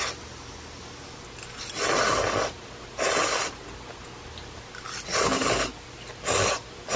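A person slurping broth from a paper cup of instant cup noodles: a series of short slurps, about six or seven, spaced a second or so apart.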